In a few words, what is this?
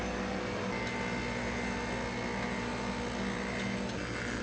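power tool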